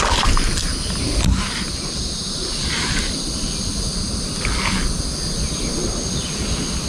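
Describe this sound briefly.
Insects droning steadily in riverside woods.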